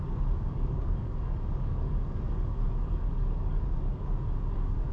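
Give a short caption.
2024 Porsche Cayenne driving at a steady pace: a steady low rumble of road, tyre and engine noise, with no revving or change in speed.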